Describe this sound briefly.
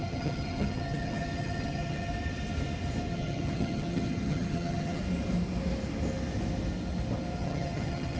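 Deutsche Bahn ICE electric high-speed train rolling past, a steady rumble of wheels on rail with several thin whining tones held over it that fade in and out.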